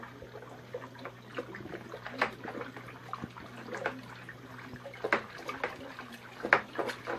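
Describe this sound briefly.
Mead being stirred in a plastic bucket to dissolve added sugar: liquid sloshing and splashing.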